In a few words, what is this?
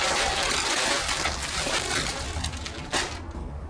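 plastic bag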